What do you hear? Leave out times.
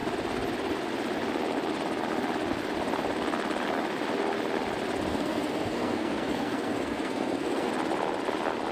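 UH-60 Black Hawk helicopter hovering overhead during a rescue hoist pickup, a steady, loud rotor and turbine noise.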